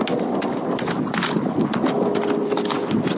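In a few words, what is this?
shovel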